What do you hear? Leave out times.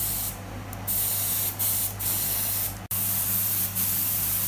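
Airbrush spraying paint in a steady hiss over a constant low hum, the hiss dipping briefly several times.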